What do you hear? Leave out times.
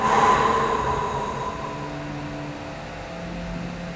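A man breathing slowly and deeply through an in-through-the-nose, out-through-the-mouth breathing exercise.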